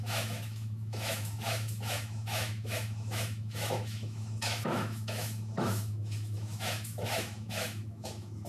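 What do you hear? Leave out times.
Long-handled floor-cleaning tool worked over a wooden floor: light scuffs and strokes with a scatter of sharp knocks and clacks.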